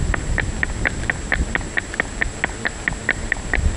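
Miniature horse trotting in harness: quick, even hoof clops, about five a second, over the low rumble of the cart's wheels on a rough road.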